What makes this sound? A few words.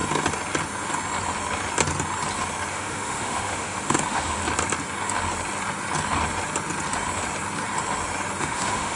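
hand mixer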